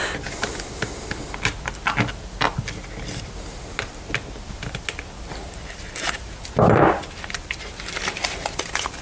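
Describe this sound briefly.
Stiff birch bark strips crinkling and rustling as they are pulled and tucked with a multitool's pliers, with scattered small clicks.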